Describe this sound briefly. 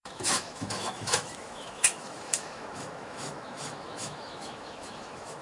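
Marker pen scratching and rubbing along a weathered wooden bilge stringer.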